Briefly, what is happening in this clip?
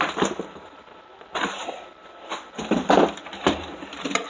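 Lego Technic car model being handled and turned over in the hands: irregular plastic clicks, knocks and rattles of its parts, a few louder knocks among them.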